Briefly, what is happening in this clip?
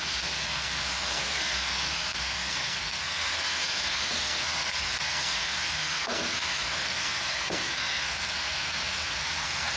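Sliced napa cabbage sizzling steadily in a wok of hot oil and fried chili-garlic spices.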